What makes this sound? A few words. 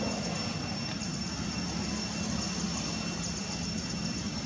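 ambient noise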